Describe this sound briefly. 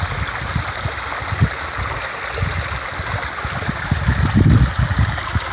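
Shallow stream running and rippling over rocks.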